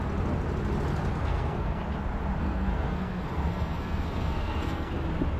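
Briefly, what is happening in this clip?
Steady street traffic noise heard from a moving bicycle, with a heavy low rumble throughout.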